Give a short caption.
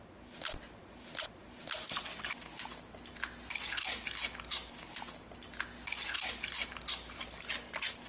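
A puggle crunching veggie stix.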